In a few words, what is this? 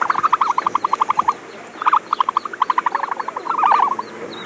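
animal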